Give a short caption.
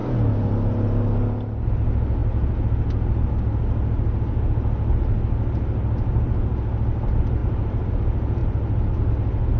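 A GMC Sierra 1500's 6.2-litre V8 through a stainless MPI Bullnoze cat-back exhaust, heard from inside the cab while driving.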